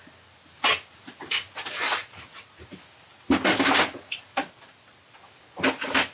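Scattered knocks, bumps and rustling of someone moving about and handling things in a small room, with the loudest cluster about halfway through and another near the end.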